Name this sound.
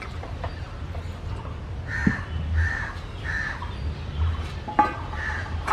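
chicken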